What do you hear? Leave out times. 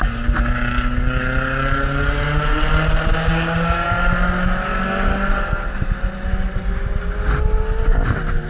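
Race car engine lapping a short oval track. Its pitch falls as the car goes by and the driver lifts.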